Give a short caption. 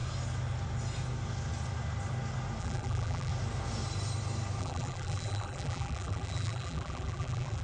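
Freight train passing: the diesel locomotives' engines run with a heavy, steady drone, with a high squeal from the wheels now and then.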